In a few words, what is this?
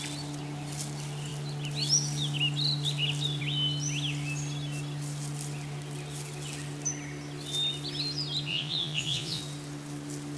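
footsteps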